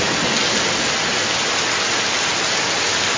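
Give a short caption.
Thunderstorm rain falling steadily, an even hiss of rain on surfaces.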